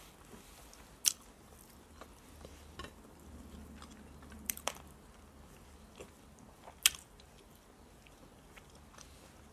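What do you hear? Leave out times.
Close-up sounds of a person eating fried chicken: quiet chewing with a few sharp crunches or clicks.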